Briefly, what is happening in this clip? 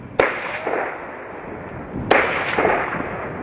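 Six hunting gunshots at irregular intervals, each a sharp crack that rings out and echoes away across open ground and forest.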